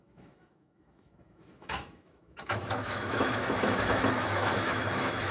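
A single sharp knock about one and a half seconds in, then an ice-shaving machine starts about two and a half seconds in and runs steadily, its motor humming under the rasp of the blade shaving a block of ice into a bowl.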